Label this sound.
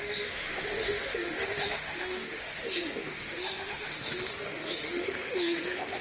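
pigeon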